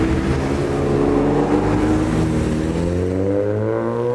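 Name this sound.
car engine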